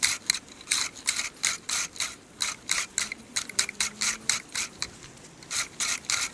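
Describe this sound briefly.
Great States 204-14 14-inch four-blade hand reel mower cutting wet grass as it is pushed along.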